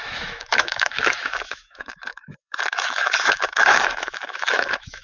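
Foil trading-card pack wrapper crinkling and tearing as it is ripped open and handled, in irregular bursts with a short lull about one and a half seconds in.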